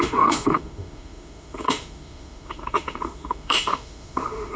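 Artemis P35 air rifle being cycled between shots: a string of short metallic clicks and clacks from the bolt and a single-shot magazine, with a quick run of small clicks in the middle and sharper clacks near the end.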